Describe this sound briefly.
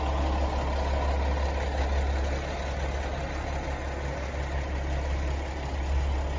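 Diesel engine of a KiHa 40 series railcar running with a steady low hum as the train rolls slowly past.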